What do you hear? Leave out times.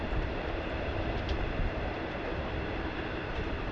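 Black Mesa & Lake Powell electric coal train rolling past: a steady rumble of wheels on rail.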